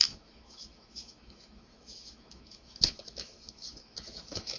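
Trading cards handled by hand, sliding and flicking against each other: light scratchy clicks and rustles, with two sharper snaps, one just after the start and one about three seconds in.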